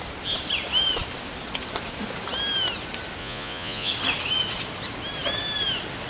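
A bird calling: short, arching whistled notes repeated every second or two, over a steady outdoor hiss.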